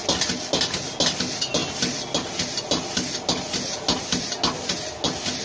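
A metal spatula strikes and scrapes a wok while noodles are stir-fried and tossed, about two clanks a second, over the steady hiss of a high gas flame.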